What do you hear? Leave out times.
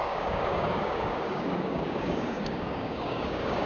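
Sea waves washing and breaking against the rocks of a breakwater, a steady surf wash mixed with wind buffeting the microphone.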